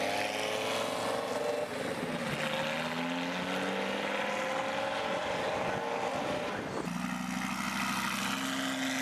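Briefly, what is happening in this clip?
Lamborghini engines in a run of short clips: a Gallardo's V10 accelerating away.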